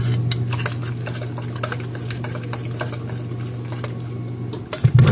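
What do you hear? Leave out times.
Wire whisk beating a thin batter in a stainless steel bowl.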